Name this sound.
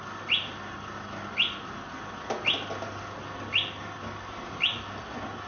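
fire alarm sounder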